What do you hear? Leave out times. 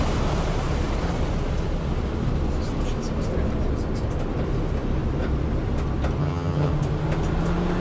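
In-cabin sound of a 2007 VW GTI's turbocharged 2.0-litre four-cylinder being driven hard on track, under road and wind noise.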